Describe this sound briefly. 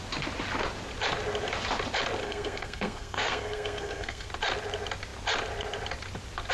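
Rotary desk telephone being dialled.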